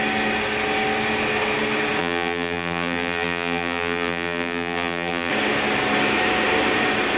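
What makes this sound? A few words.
vacuum cleaner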